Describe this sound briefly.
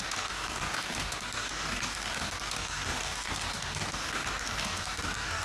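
HO-scale model trains running on KATO Unitrack: a dense, rapid patter of wheel clicks over the rail joints.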